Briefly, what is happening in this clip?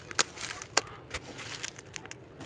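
Plastic bubble wrap crinkling and crackling in irregular sharp clicks as it is handled and cut open with scissors.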